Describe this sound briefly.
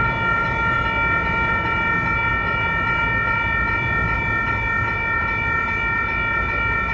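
Railway level crossing warning bells ringing steadily, their bell-like tones held without a break, over a low rumble.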